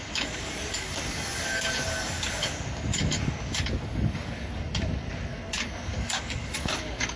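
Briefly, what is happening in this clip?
Irregular metallic clicks and knocks of hand tools at work on a car's front suspension while arm bushes are refitted, over a steady low background rumble.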